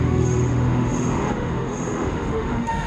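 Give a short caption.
City street traffic rumble.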